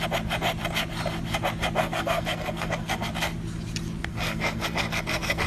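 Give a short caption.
Metal scratcher tool scraping the coating off a scratch-off lottery ticket in quick, repeated strokes.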